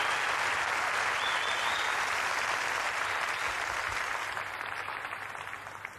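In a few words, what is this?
audience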